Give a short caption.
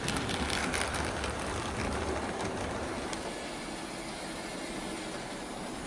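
Hornby OO gauge H Class model locomotive, on its newly fitted motor, running with its coaches on model track.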